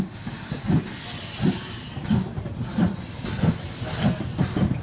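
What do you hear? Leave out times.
Ivatt Class 2 2-6-2T steam tank locomotive working slowly with a train of goods wagons: a regular beat of exhaust chuffs that gradually quickens as it gathers speed, over a steady hiss of steam.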